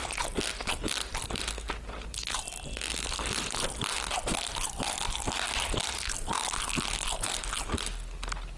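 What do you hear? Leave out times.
Close-up crunching and chewing of raw rice grains in the mouth: a fast, continuous run of dry, gritty crunches as mouthful after mouthful is bitten and ground.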